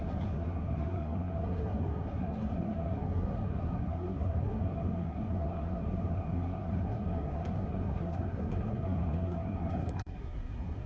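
Steady hum of a cruise boat's onboard machinery heard inside its cabin: a low rumble with a held mid-pitched tone. It switches abruptly to a quieter hum near the end.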